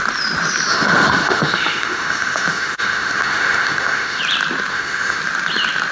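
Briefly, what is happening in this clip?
Light rain pattering, with scattered drops ticking close by, over a steady faint high hum.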